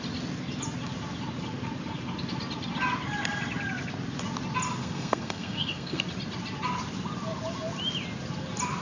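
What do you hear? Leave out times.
Outdoor ambience: many short, scattered animal calls and chirps over a steady low background noise.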